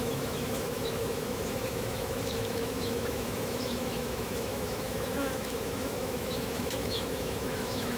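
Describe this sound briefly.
A disturbed honeybee colony buzzing steadily during a hive cutout.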